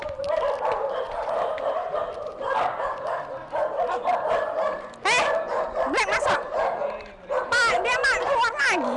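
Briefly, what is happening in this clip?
A large pack of mixed-breed dogs barking and yipping in many short overlapping calls, with whining cries among them.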